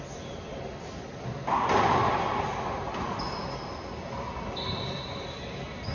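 Racquetball hits and bounces echoing around an enclosed court: a loud strike about one and a half seconds in and another near the end, each ringing on and fading slowly. Between them come a few short high squeaks of shoes on the hardwood floor.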